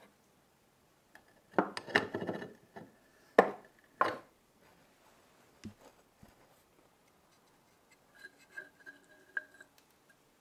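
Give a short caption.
Parts of a rusty cast-iron and brass hand-cranked sugar grinder being handled and taken apart on a wooden workbench: a short scraping rasp.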